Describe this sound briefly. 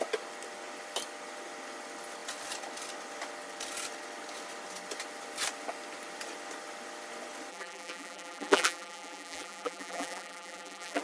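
Plastic stretch wrap crinkling and crackling as foam packing blocks are handled and unwrapped: irregular sharp crackles.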